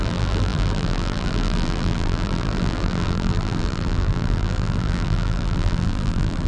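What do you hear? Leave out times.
City street traffic noise on a slushy, snow-covered road.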